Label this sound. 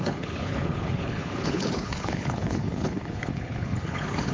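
wind noise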